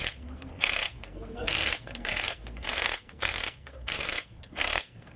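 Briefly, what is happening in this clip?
Cordless impact wrench tightening the axle flange bolts on a truck's rear wheel hub.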